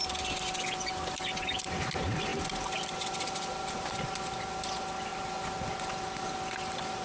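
Hand screwdriver turning screws into a plastic drill housing, with scattered light clicks and handling sounds, a small cluster about one and a half to two and a half seconds in. A steady faint hum runs underneath.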